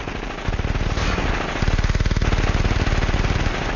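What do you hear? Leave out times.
Sustained automatic gunfire in a film shootout.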